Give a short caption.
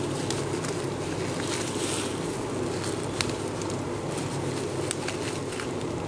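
Steady low background hum and rumble, with a few faint scattered ticks.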